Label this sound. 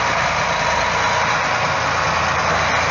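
tractor engine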